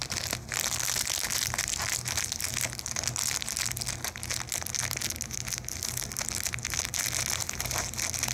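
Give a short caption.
Clear plastic wrapper crinkling and crackling as it is worked off a small squishy toy by hand.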